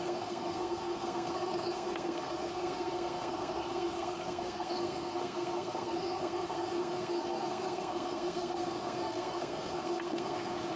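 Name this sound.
insects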